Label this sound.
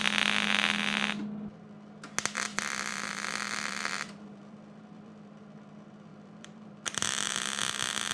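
welder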